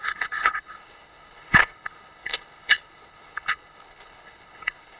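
Handling of a camera-lens-shaped stainless steel travel mug and its plastic lid: a few sharp clicks and knocks, the loudest about one and a half seconds in.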